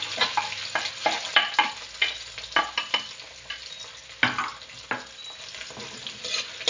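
Chopped shallots, garlic and chillies sizzling in hot oil in a wok, with a steady hiss, while a metal spatula scrapes and knocks against the pan in quick, irregular strokes as the spice paste ingredients are stirred.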